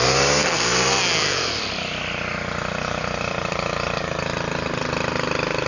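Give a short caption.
Stihl KM 90 R KombiMotor's small 4-MIX engine running a string trimmer, idling between three bursts of full throttle.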